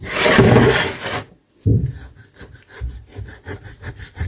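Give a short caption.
Kitchen knife cutting through a perch's bony, spiny fins and skin on a wooden cutting board: quick rasping, sawing strokes in several bursts.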